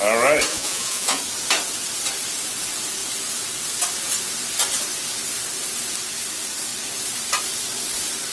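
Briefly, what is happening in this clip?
Shrimp, fried rice and steaks sizzling steadily on a flat steel griddle top.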